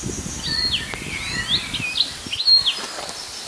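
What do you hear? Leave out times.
Forest birds calling and singing, with many short chirps and whistles throughout.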